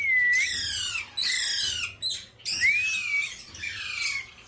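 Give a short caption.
Alexandrine parakeets squawking: harsh calls, each falling in pitch, repeated over and over.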